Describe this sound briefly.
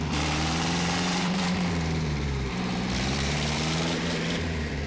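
Diesel tractor engines running flat out under heavy load, very loud, their pitch sagging and recovering as they pull against each other.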